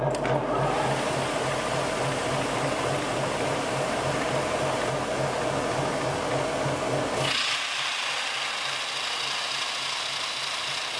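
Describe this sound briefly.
Curved-edge belt sanding machine running with a steady motor and belt hum.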